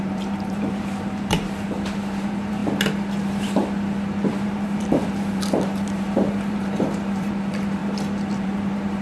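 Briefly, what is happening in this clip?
Kitchen knife cutting through a raw salmon head on a wooden cutting board: scattered soft knocks and clicks of the blade and bone on the board, with wet squishing, over a steady low hum.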